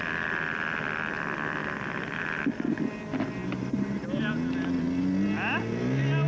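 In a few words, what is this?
model airplane engine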